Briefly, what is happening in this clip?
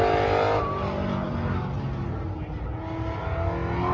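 A single stock car lapping an oval track.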